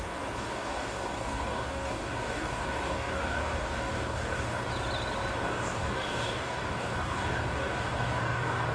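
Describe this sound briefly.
A Class 66 diesel locomotive's two-stroke V12 engine running as it approaches at the head of a container train. It grows steadily louder.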